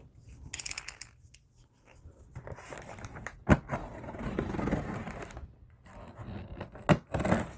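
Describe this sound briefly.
Packing tape on a cardboard shipping box being slit with a box cutter and torn open, with cardboard flaps rubbing and scraping.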